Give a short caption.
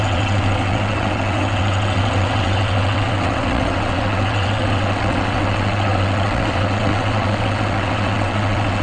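Diesel engine of a Case 580D backhoe loader running steadily with a deep hum, swelling a little now and then as the rear backhoe arm works in the ditch.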